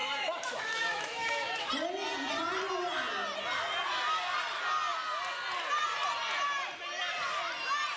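Ringside crowd shouting and cheering, many voices, a lot of them high, calling out over one another.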